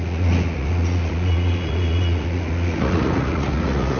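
Road traffic noise with a steady low engine hum from a nearby vehicle.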